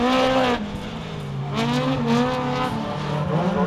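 Rallycross hatchback race cars' engines revving hard as the pack passes through a bend, the pitch rising and falling with throttle and gear changes. The engines fade about a second in and swell again as more cars come through.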